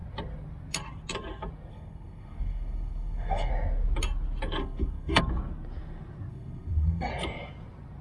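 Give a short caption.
Combination spanner turning the forcing bolt of a ball joint separator clamped on a tie rod end: irregular metal clicks and clinks as the spanner is worked and repositioned on the bolt, a few of them sharp and loud.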